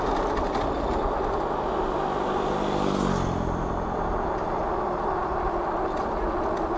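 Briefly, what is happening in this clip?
Road noise while riding a bicycle: a steady rush of wind on the microphone.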